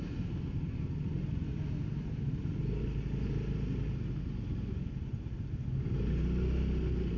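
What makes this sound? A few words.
motor scooter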